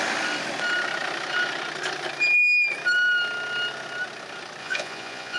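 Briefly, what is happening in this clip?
Land Rover Defender's diesel engine revving up and down in several bursts under load as it crawls over rough ground.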